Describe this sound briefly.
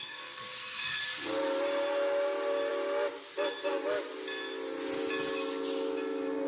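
New Hope & Ivyland No. 40, a Baldwin 2-8-0 steam locomotive, hissing loudly as it blows steam from its cylinders.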